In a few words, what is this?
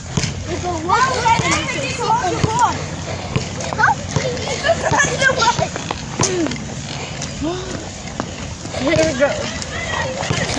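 caster board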